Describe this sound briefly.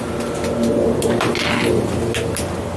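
A few short, sharp clicks and light clinks of small metal parts being handled by hand on a lathe carriage.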